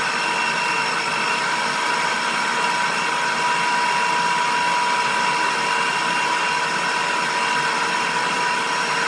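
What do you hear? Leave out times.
A few short knocks.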